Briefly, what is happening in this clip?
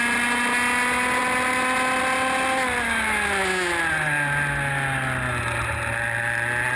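IAME X30 125cc two-stroke kart engine at racing speed.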